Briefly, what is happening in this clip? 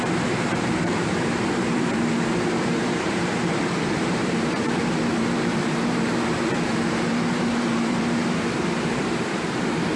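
Light-rail train at a station platform.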